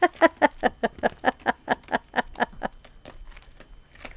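A woman laughing: a quick, even run of ha-ha pulses, about six a second, falling in pitch and fading out over about three seconds.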